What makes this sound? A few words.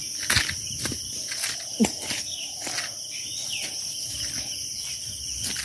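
footsteps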